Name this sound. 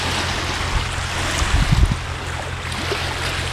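lake waves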